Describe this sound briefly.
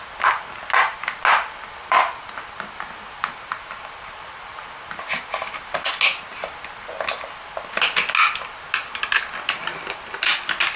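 Plastic case of an HP laptop battery pack clicking and cracking as its seams are pried apart with a screwdriver tip and a utility-knife blade. The sharp snaps come irregularly, in clusters with short pauses between.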